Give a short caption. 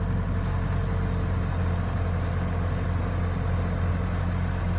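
Kubota DC-105X combine harvester running.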